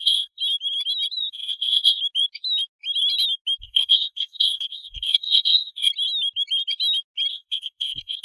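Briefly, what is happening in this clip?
A noisy flock of white-headed munias chirping.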